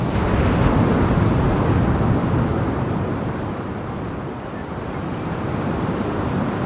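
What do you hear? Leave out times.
Ocean surf.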